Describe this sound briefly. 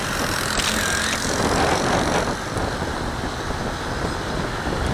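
Steady riding noise from a Honda Click 150i scooter moving through traffic.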